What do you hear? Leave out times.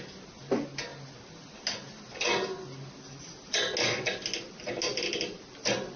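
A cat pawing at the metal slide-bolt latch of a wire cage door, making irregular metallic clicks and rattles.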